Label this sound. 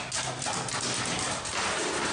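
footsteps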